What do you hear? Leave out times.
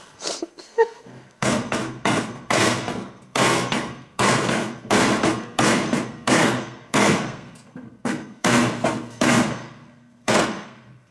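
A hammer striking the butt of a screwdriver whose tip sits in a stuck screw in a metal avionics case, to shock the screw loose.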